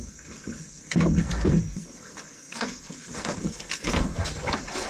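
A few knocks and bumps on wooden boards as a container of leafy greens is set down and the leaves are handled. The two loudest come a little over a second in, followed by lighter clicks and rustles.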